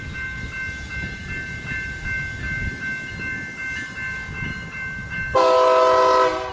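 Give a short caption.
SD40JR battery-electric locomotive sounding its horn in the long, long, short, long grade-crossing pattern as it approaches the crossing, over the steady ringing of the crossing bells.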